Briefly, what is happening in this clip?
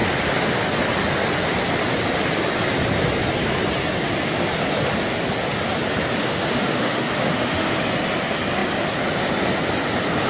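Stream in flood: fast, muddy floodwater rushing and churning into white water, a steady, unbroken rushing noise.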